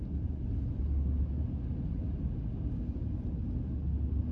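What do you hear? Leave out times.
Car driving on city streets, heard from inside: a steady low rumble of engine and tyre noise, with a few faint ticks now and then.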